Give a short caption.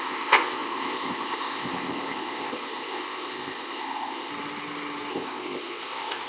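Doosan DX225LCA crawler excavator's diesel engine and hydraulics running under load as the boom swings and dumps sand, with a steady whine that steps up and down in pitch.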